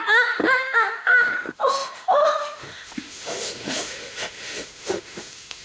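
A woman gives a quick run of short, high-pitched cries in reaction to her neck being manipulated, loudest in the first two and a half seconds. These are followed by a few faint clicks.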